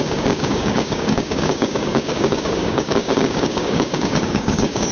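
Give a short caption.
Aerial fireworks bursting overhead in a rapid string of bangs and crackling.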